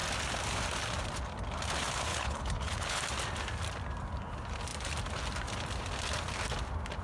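Clear plastic greenhouse sheeting crinkling and rustling in irregular surges as it is pulled and handled, over a steady low rumble.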